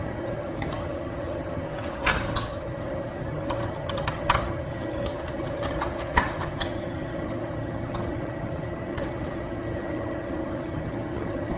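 Scattered light clicks and taps of hands and a tool on a laptop's plastic bottom case while its screws are being removed, mostly in the first half, over a steady faint hum.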